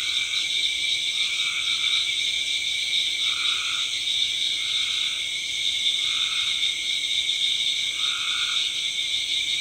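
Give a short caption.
Evening insect chorus, a steady high-pitched trilling.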